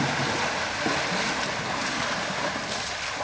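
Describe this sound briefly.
Water splashing and surging in a shallow river as an elephant heaves itself up from lying on its side and stands, with the river's flow running steadily underneath.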